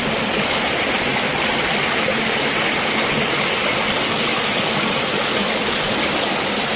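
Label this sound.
stream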